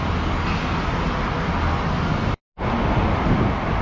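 Steady rushing background noise with a deep rumble, broken about two and a half seconds in by a brief gap of total silence where the recording is cut.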